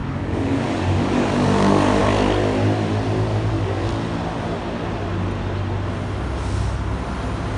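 Airbus A321neo's CFM LEAP-1A turbofan engines passing overhead: a broad jet rumble that swells to its loudest about two seconds in, then slowly fades, with a comb of tones sliding gently downward as the aircraft moves away.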